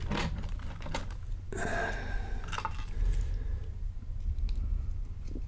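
Small metallic clicks, taps and scraping of a Kwikset-style lock cylinder being handled and taken apart, a plug follower sliding in to push out the plug. The clicks are densest in the first half, with a short rustle partway through.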